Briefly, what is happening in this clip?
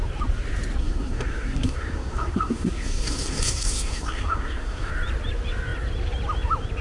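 Birds calling: scattered short chirps and upslurred whistles.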